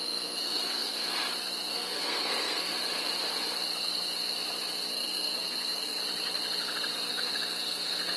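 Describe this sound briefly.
A steady outdoor chorus of insects: one continuous high-pitched trill.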